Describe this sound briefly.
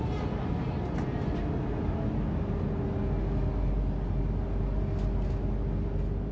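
Inside a Scania articulated city bus under way: steady low engine and drivetrain rumble, with tones that drift slowly up and down as the bus changes speed.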